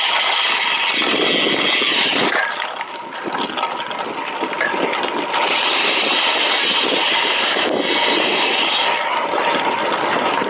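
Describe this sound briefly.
Road bike descending a dirt fire road: tyres rolling and crunching over loose dirt and the bike rattling over the rough surface. A loud rushing hiss sits on top and drops away several times.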